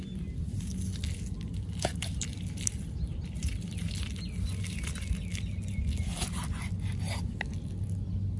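Large kitchen knife slicing through a slab of seasoned pork on a wooden chopping block, with scattered light clicks and scrapes as the blade meets the wood, over a steady low rumble.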